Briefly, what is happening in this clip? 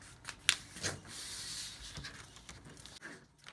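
A sheet of printer paper being folded in half by hand on a tabletop: light crinkles and taps.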